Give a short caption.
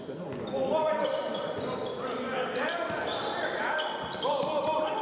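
Basketball being dribbled on a hardwood court amid overlapping shouts and calls from players and benches, echoing in a large gym.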